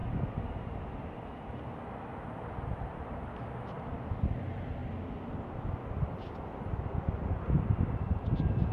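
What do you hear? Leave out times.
Steady background hum and hiss.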